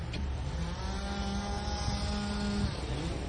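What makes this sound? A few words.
rain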